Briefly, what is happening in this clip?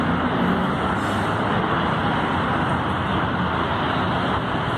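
Steady road traffic noise from a city street.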